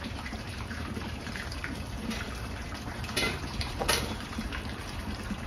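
Water running and trickling faintly, with two brief louder splashes a little past halfway, as a wasp nest is drowned.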